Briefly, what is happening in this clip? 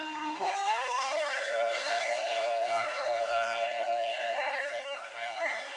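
Outdoor tornado warning siren wailing.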